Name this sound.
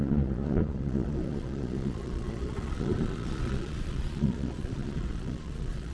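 thunder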